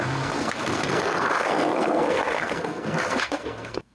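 Skateboard wheels rolling on a concrete sidewalk, a steady rolling rumble with a few sharp clacks. It cuts off suddenly at the end.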